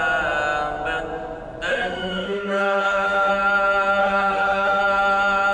Sultanahmed Camii, Istanbul - Quran recitation
Istanbul, Turkey, 5 September 2010